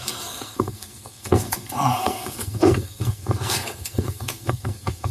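Handling clicks and knocks from the plastic bottom cover and housing of a Shivaki SMG 5151 electric meat grinder being pulled at while the cover sticks, with one sharp, loud click about two and a half seconds in and a run of small clicks after it.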